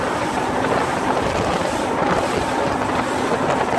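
Boat under way on open water: a steady rush of wind buffeting the microphone and water along the hull, with a faint, even motor hum underneath.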